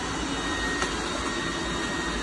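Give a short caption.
Tikom L9000 robot vacuum running steadily across a hardwood floor.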